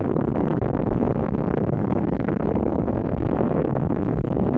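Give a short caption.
Inflatable motor boat speeding over choppy river water: a steady, loud rush of wind and water noise.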